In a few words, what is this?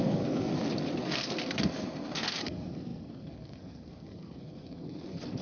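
surf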